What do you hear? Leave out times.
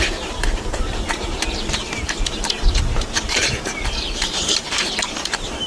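Small birds chirping in short calls, over scattered crisp clicks and crunches of fruit being bitten and chewed.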